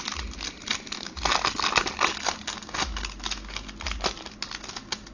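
Foil Pokémon booster pack wrapper torn open and crinkled by hand: a dense crackle for about the first three seconds, then softer, sparser crinkles as the cards are slid out of the pack.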